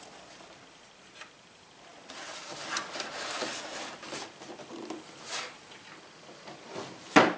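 A cardboard toy box being handled: its packaging rubs and scrapes for a couple of seconds, then a single sharp knock near the end as it is put down.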